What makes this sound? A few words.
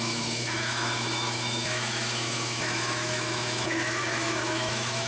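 electric screwdriver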